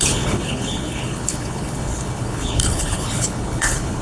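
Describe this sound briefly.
Cooking utensils clinking against a pan of simmering ingredients, with about five separate clinks and some stirring noise.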